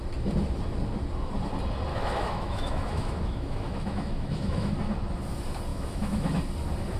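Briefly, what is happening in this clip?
Running noise inside a Sendai Airport Railway SAT721 series electric train: a steady rumble of wheels on rail, broken by repeated clacks as the wheels pass over rail joints.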